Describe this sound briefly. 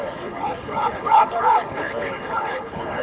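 Distant voices and chatter around an outdoor soccer field.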